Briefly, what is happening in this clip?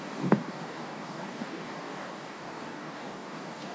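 River water rushing steadily over a riffle around a drifting boat.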